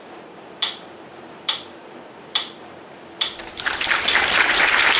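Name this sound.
applause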